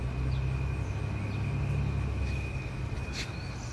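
Outdoor background sound: a steady low rumble with a constant thin high tone running through it, a few faint short chirps, and a single sharp click about three and a half seconds in.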